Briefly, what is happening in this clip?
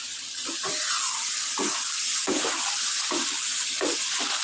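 Soaked whole green moong beans sizzling in hot oil and tomato-onion masala in a pan, while a wooden spatula stirs them with irregular scrapes and knocks against the pan.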